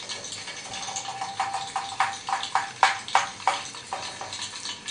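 Tin pop-pop toy steam boat running on bathtub water, its engine putt-putting: a steady hum with a rapid series of sharp pops, about three a second, loudest in the middle and fading near the end.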